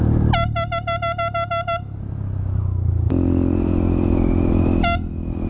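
Air horn mounted on a motorcycle sounding a rapid string of short blasts about half a second in, then one more short blast near the end, over the motorcycle's engine running underneath.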